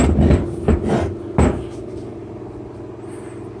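A heavy metal truck steering spindle knocking and clunking against a plywood workbench as it is turned over and set down: several knocks in the first second and a half, then stillness.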